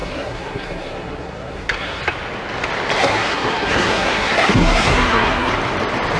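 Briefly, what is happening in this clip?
Ice hockey rink sounds.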